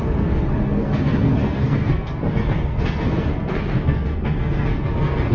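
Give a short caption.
Running noise of a Tejas Rajdhani Express sleeper coach at speed, heard inside the coach: a steady rumble with the clickety-clack of wheels over the rails and scattered sharp clicks.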